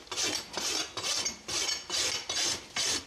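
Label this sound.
hoof rasp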